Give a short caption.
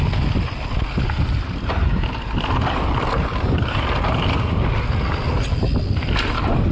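Mountain bike running fast downhill on a dirt and rocky trail: wind buffeting the microphone and tyres rolling over dirt and loose stones, with scattered knocks and rattles from the bike over bumps.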